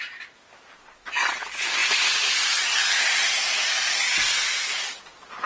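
Water spraying from a garden hose wand into a tub of topsoil to wet it: a steady hiss that starts a little over half a second in, lasts about four seconds and cuts off near the end.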